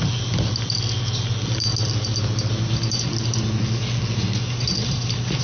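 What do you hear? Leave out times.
Light clicks and scrapes of a Persian kitten batting, pouncing on and biting a grasshopper on a hard floor.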